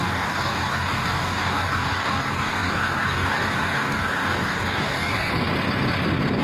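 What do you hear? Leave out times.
Heavy machinery's engine running steadily.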